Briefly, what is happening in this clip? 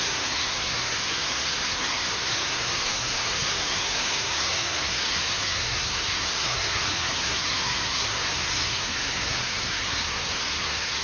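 Rain falling steadily, a dense even hiss with scattered sharp ticks of drops striking close by.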